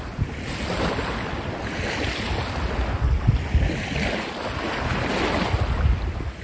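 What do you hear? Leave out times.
Small waves washing up and breaking on a sandy, pebbly shore.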